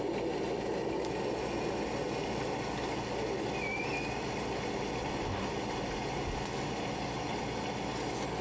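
Thunderstorm wind and rain: a loud, steady rushing noise with no break.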